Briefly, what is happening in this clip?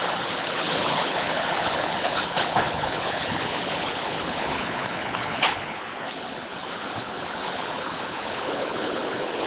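Heavy rain pouring down and splashing steadily.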